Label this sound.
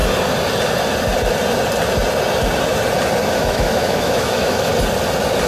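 griddle sizzling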